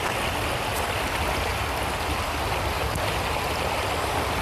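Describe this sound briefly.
Stream water running over rocks.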